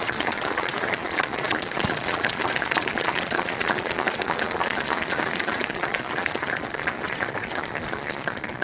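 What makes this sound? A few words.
crowd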